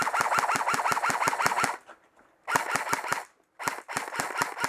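Airsoft rifle firing full-auto in three bursts: a long one of about two seconds, then two shorter ones, each a quick even rattle of shots at about nine a second.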